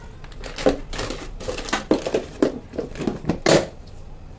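Plastic flour packet crinkling and rustling as it is handled, a run of irregular rustles with one louder crackle a little before the end.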